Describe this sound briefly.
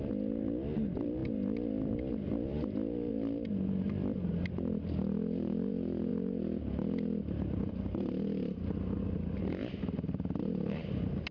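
Honda CRF450R dirt bike's single-cylinder four-stroke engine running hard close to the microphone, its pitch rising and falling again and again with the throttle.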